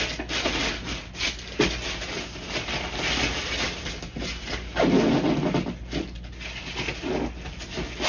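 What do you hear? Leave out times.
Clothing and other items being handled and stuffed into a duffel bag: irregular, stop-start rustling and rubbing of fabric and packaging.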